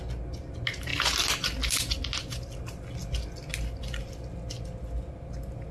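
Slime being worked by hand: a dense run of sticky crackles and pops about half a second in, lasting about a second and a half, then scattered faint clicks.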